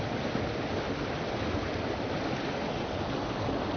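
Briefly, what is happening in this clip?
Whitewater of a river rapid rushing close by, a loud, steady wash of water noise.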